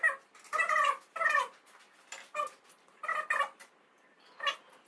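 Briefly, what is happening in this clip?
A cat meowing over and over.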